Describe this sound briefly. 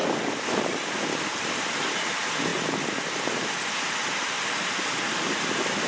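Outdoor roadside ambience: wind on the microphone and road noise, with an indistinct murmur of people talking.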